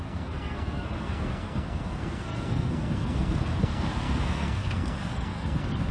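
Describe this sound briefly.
Steady low rumble of wind buffeting the microphone, with outdoor traffic noise beneath it.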